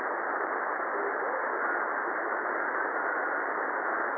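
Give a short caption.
Tecsun PL-880 shortwave receiver in lower-sideband mode giving a steady hiss of band noise as it is tuned up through the 80-metre amateur band.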